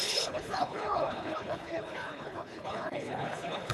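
Spectators' chatter, several voices talking over one another, with a short hiss in the first half second. Just before the end comes a single sharp thump: a boot kicking the rugby ball.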